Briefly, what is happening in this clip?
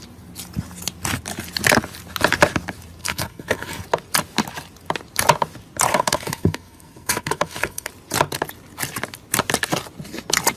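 Slime topped with a white crust being pulled apart and kneaded by hand, giving a dense, irregular run of crackles and pops.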